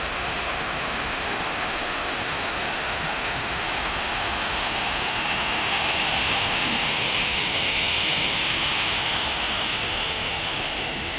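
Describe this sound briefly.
Water pouring in sheets from slot fountains in a stone wall and splashing into a shallow pool.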